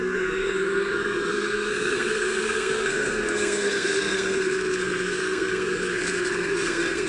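Electric drive motors and gearing of a 3D-printed RC Volvo EC550EL excavator model, whining steadily as the upper body swings round and the boom lowers the bucket into gravel. The pitch wavers slightly with the load.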